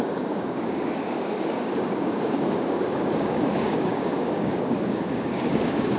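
Sea surf washing steadily on a rocky shore, an even rush with no distinct breaks, mixed with some wind on the microphone.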